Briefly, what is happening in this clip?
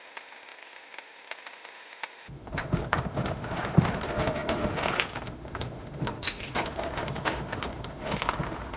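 Broth boiling hard in a stainless steel pot, bubbling and crackling irregularly, with chopsticks clattering against the pot.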